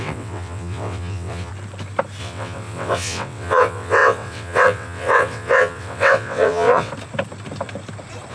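A dog barking from inside a plastic kennel crate: about six sharp barks in quick succession, roughly two a second, beginning a few seconds in.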